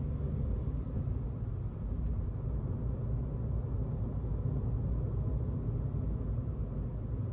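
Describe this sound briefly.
In-cabin sound of a 2011 Škoda Fabia's 1.6 TDI four-cylinder turbodiesel driving at a steady pace: an even low rumble of engine and road noise.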